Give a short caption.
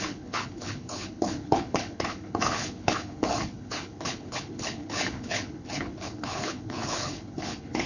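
Wooden spatula scraping and stirring dry semolina in a frying pan as it is dry-roasted for upma: a long run of quick, short scrapes.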